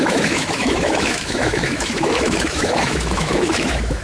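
Kayak paddle strokes through calm water: irregular swishes and splashes as the blades dip and pull, with water dripping off them.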